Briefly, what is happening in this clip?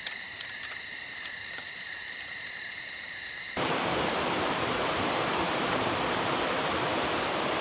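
Night insects trilling in a steady high chorus.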